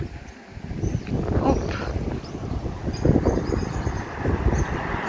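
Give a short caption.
Road noise from inside a moving car, with wind gusting on the microphone.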